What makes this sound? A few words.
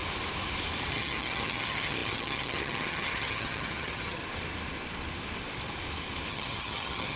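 river rapids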